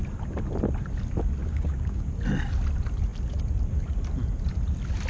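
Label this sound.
kayak paddling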